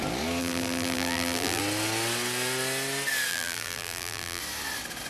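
Mitsu Heavy Duty T200 brush cutter's two-stroke engine revved from idle, its pitch climbing steadily for about three seconds, then dropping back to idle.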